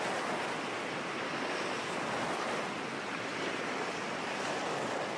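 Steady rush of sea water and wind, with no distinct events.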